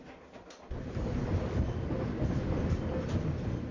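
Polar Bear Express passenger train running on the rails, heard from inside the coach: a steady low rumble with track noise that cuts in suddenly about a second in.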